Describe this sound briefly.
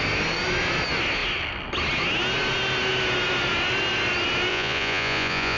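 Small camera drone's electric motors and propellers whining loudly, heard close up through the drone's own camera microphone.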